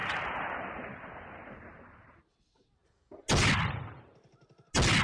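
Loud gunshots. The echo of one shot dies away over the first two seconds, then two more sharp bangs come about a second and a half apart, each trailing off.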